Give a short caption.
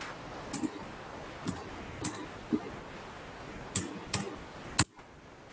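About a dozen sharp, irregular clicks from a computer mouse and keyboard, some in quick pairs, over faint room noise.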